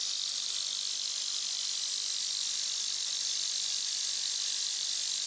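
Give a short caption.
Milling-machine spindle turning a 6-inch three-jaw chuck at speed, used as a CNC lathe: a steady high-pitched whine with a hiss.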